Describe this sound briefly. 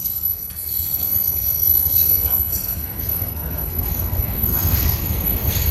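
Freight train rolling slowly past: a steady low rumble of steel wheels on the rails.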